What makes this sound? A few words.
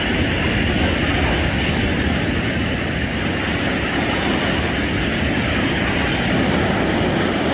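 sea waves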